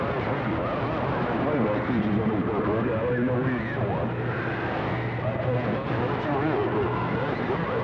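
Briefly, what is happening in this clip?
CB radio receiving a weak long-distance transmission on channel 6: steady static and hiss, with a faint, garbled voice buried in the noise.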